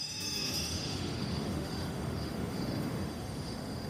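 Chimes tinkling and dying away over the first second, over crickets chirping steadily and a low background rumble.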